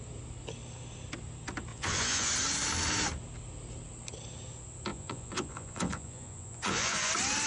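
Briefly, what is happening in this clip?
Cordless drill/driver with a socket bit spinning out 10 mm hex bolts.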